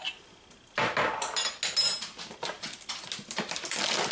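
Clinks and sharp knocks of kitchen things being handled, starting about half a second in, then a plastic bag of whole almonds crinkling as it is opened near the end.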